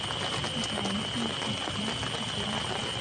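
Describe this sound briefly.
Night insects trilling in one steady, unbroken high-pitched chorus, with a fainter, higher band above it. Scattered sharp clicks and crackles run throughout.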